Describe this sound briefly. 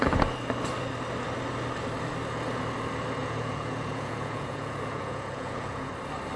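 ATV engine running steadily while riding along a dirt trail, its note rising and falling with the throttle.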